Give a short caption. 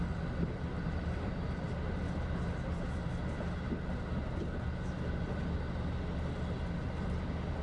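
Passenger train running at speed, heard from inside the car: a steady rumble of wheels on the rails with a faint, constant whine.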